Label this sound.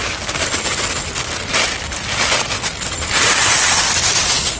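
plastic bag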